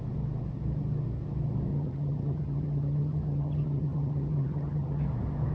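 Steady low background rumble and hum, with no distinct events.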